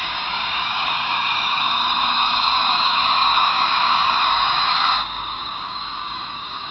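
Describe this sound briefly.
Steam hiss from the Paragon 3 sound decoder of a Broadway Limited HO-scale Southern Pacific steam locomotive model, played through its small onboard speaker.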